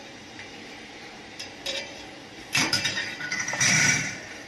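Chrome wire guard of a stand fan clinking and rattling as it is handled after its clips are undone. A couple of light clicks come first, then sharper metallic clinks about three seconds in and a louder rattle of the wire cage near the end.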